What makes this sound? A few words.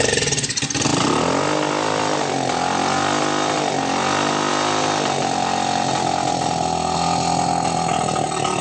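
dirt bike engine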